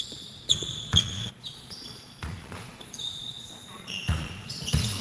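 Basketball thudding on a gym floor a few times, with sneakers squeaking in short high-pitched chirps as players cut and stop.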